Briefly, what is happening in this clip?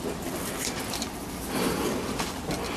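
A faded hyacinth flower stalk being cut: faint rustling of stems and leaves.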